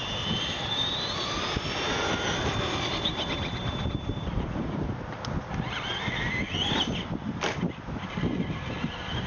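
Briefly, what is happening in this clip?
Electric radio-controlled monster trucks' motors and drivetrains whining, the whine climbing in pitch again and again as the trucks accelerate, and holding a steady high note at speed in between, over tyre noise on concrete.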